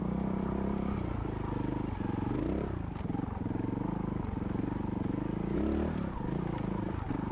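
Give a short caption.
Off-road motorcycle engine running under load on a rocky climb, its pitch rising and falling with the throttle.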